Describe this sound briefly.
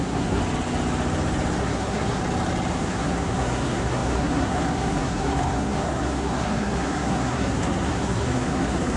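Belt-driven cast-iron meat mincer running steadily under its motor while grinding meat: an even machine hum with no break.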